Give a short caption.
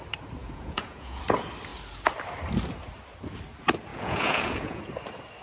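Brothers 'Spring Fling' firework spinner lit and starting to spin and throw sparks.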